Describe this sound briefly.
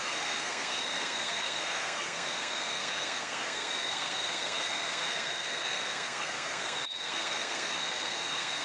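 Heavy rain pouring steadily, a dense even hiss.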